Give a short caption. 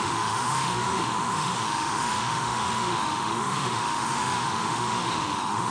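Husqvarna 542RBS backpack brush cutter's 42cc two-stroke engine running at high speed.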